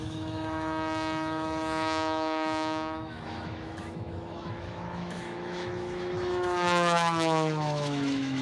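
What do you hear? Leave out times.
Extra 330SC aerobatic plane's six-cylinder Lycoming engine and propeller, its pitch changing with power through the manoeuvres.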